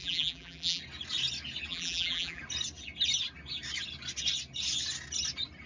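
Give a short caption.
Green-cheeked conures squawking and chirping: a steady stream of short, harsh calls, one after another, with no pause.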